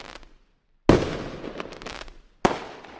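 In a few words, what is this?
fireworks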